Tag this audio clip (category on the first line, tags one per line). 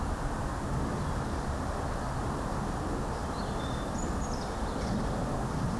Soundscapes > Nature
alice-holt-forest
sound-installation
artistic-intervention
modified-soundscape
weather-data
field-recording
Dendrophone
nature
raspberry-pi
phenological-recording
soundscape
data-to-sound
natural-soundscape